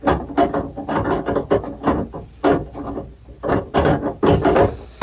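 Steel pliers clicking and scraping against the terminals of a microwave oven's high-voltage capacitor while they are held across them to short out any stored charge. It is an uneven run of small clicks and scrapes, with a slightly sharper click near the end.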